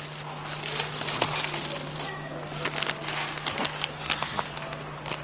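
Plastic snack packet crinkling and crackling as it is handled, a scatter of small irregular crackles over a steady low hum.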